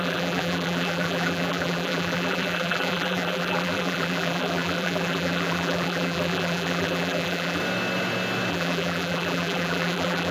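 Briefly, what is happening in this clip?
Factory machinery running with a steady, loud drone: a constant low hum under a thin high whine.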